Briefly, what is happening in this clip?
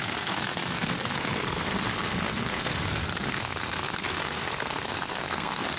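Steady rain falling on puddles and waterlogged sandy ground.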